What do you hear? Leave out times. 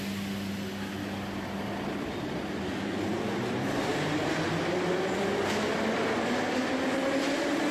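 Ezh3/Em-508T metro train pulling out of the station.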